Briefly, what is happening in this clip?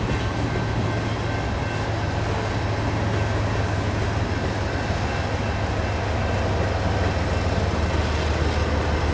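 Freight hopper cars rolling past with steady rail noise.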